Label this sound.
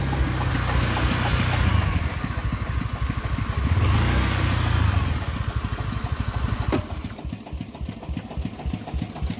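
diesel engine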